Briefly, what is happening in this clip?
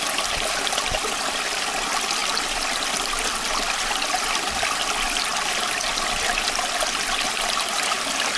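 Flowing stream water: a steady, even rush and trickle with no pauses.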